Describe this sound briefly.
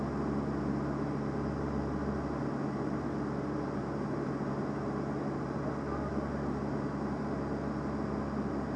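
Van's RV-7A's piston engine and propeller running at cruise, heard from inside the cockpit as a steady drone.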